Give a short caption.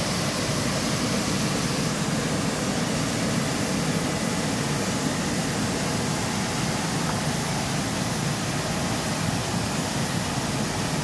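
Automatic rollover car wash gantry running its cycle with no car in the bay: a steady, loud mechanical whir of its motors, with a faint steady whine.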